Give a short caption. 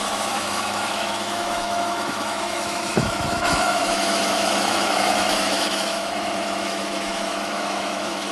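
Motor-driven rail boat-launch carriage running down its track with a boat aboard.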